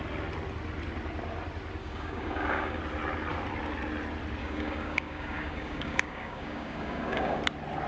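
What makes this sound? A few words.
engine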